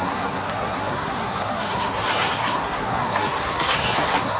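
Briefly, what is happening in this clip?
Steady low outdoor rumble.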